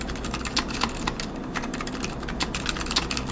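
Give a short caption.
Duck Viper V2 mechanical keyboard with a stainless steel plate being typed on continuously, a dense, steady run of keystroke clacks.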